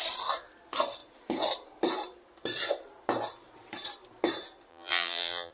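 A metal spoon stirring rice flour in a stainless steel bowl, scraping the bowl in a quick series of short strokes, a little under two a second. Boiled water is being worked into the flour to make dough.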